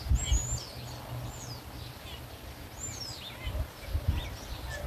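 Common starling singing faintly from a treetop: a string of high whistles, several sliding down in pitch. A few low thumps come and go, about a third of a second in and again around four seconds in.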